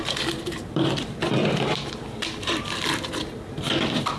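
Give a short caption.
Oxygen absorber sachets being pushed by hand into a glass jar: rustling and crinkling of the packets and their torn plastic wrapper, with irregular light clicks and taps.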